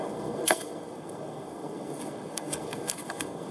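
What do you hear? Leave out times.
A hatchet chopping at an upright wooden stick held in one hand: sharp, irregularly spaced strikes, about eight in all.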